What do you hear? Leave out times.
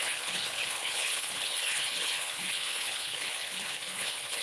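Vegetables and sauce sizzling in a non-stick wok as a plastic spatula stirs and scrapes through them.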